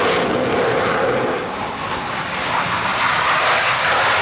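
Loud jet noise from a Panavia Tornado taking off on afterburner, its two RB199 turbofans running as a steady rushing roar. The noise dips briefly about two seconds in, then comes back up to full strength.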